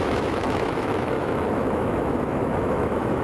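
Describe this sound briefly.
Delta II rocket climbing after liftoff, its main engine and strap-on solid boosters heard from a distance as a loud, steady, unbroken rumble.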